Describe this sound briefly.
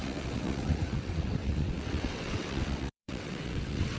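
Wind buffeting the phone's microphone over the wash of small waves breaking on the shore.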